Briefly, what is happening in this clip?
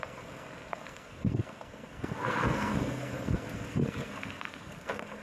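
2024 Subaru Crosstrek's flat-four engine running low and steady as the car crawls over a rutted, rocky dirt trail. Its tyres crunch on gravel and knock over stones throughout, louder in a few stretches.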